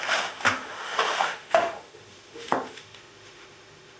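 A cardboard ammunition box being handled and its plastic cartridge tray slid out: rustling and scraping with three sharp clicks or knocks, stopping about three seconds in.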